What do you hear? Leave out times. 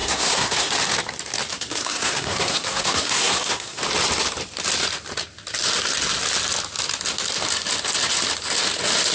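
Thin plastic shopping bag crinkling and rustling almost without a break as a ferret wriggles and rolls around inside it, with a few short lulls when it lies still.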